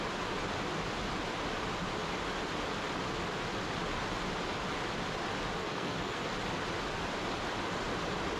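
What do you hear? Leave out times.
Rushing water of a mountain creek pouring through a narrow rock gorge.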